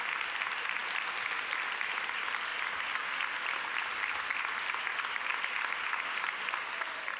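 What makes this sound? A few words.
applause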